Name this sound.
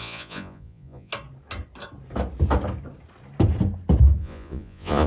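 ratchet wrench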